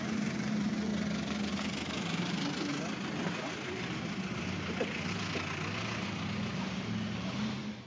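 Early vintage touring car's engine running steadily as the car drives off up the hill.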